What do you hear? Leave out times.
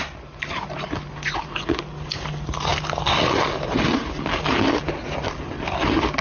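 Crushed, coloured shaved ice being bitten and chewed close to the microphone: irregular crunching, with a plastic spoon digging into the ice now and then.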